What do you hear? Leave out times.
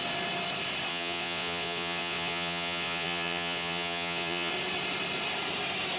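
Antique double-bladed circular sawmill running and cutting lengthwise through a log, a loud, steady whir of the spinning blades with the rasp of wood being sawn.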